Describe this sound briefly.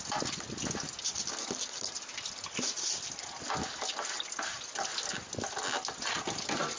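Hands handling a machine's fuel tank cap and filler: many sharp clicks and knocks of plastic and metal parts being worked.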